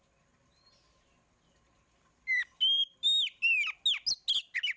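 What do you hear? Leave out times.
Oriental magpie-robin (kacer poci) singing.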